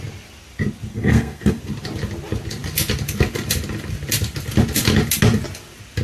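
Irregular small clicks and taps of hands and a screwdriver working a Torx screw into a version 3 airsoft gearbox shell.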